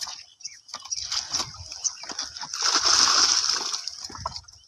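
Donkey cart's wheel and the donkey's hooves splashing through muddy puddle water: scattered splats, then a louder splashing rush about three seconds in that fades near the end.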